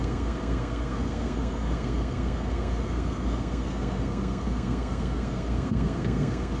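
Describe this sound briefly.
Steady low rumble of a car idling and creeping forward in stop-and-go traffic, heard from inside the cabin.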